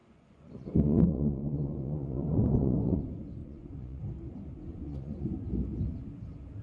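Thunder: a sudden low rumble breaks in about half a second in, is loudest for the next two seconds or so, then rolls on more softly and swells again near the end.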